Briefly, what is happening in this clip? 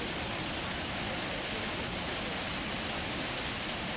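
Steady rushing roar of Niagara Falls and the churning river below it, unchanging throughout.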